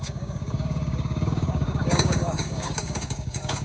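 A small engine running steadily with a fast low pulse, under faint voices of players.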